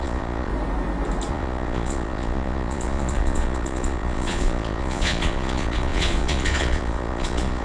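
Computer keyboard keystrokes: scattered single taps, then a busier run of keystrokes past the middle, over a low steady hum.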